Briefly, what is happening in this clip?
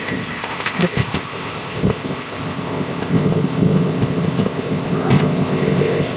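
Train running along the line, its wheels clattering over the rails above a steady rumble.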